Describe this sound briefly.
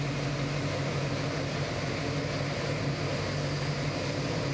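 Ford 302 small-block V8 crate engine with MSD Atomic EFI, idling steadily at about 800 rpm on an engine dyno.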